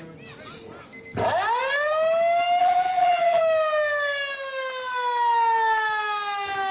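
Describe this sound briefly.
Football ground's siren sounding full time.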